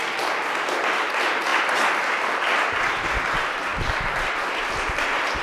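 Audience applauding steadily, with a few dull knocks in the second half.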